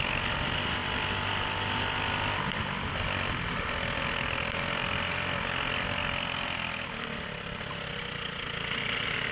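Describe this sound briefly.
Onboard sound of a racing kart's Briggs & Stratton Animal four-stroke engine under race load, its revs rising and falling with each corner and straight. A few isolated sharp clicks are heard over it.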